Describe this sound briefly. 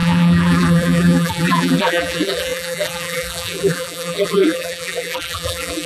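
Water splashing and trickling from an aquarium filter, with a thin steady hum and indistinct voices in the background.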